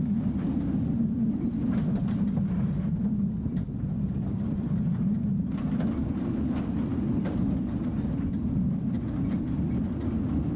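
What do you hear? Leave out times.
Steady low rumble of a truck driving on a dirt and gravel road, with scattered knocks from the rough surface.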